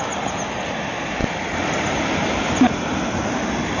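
River water flowing, a steady even rush, with a single sharp click about one and a half seconds in.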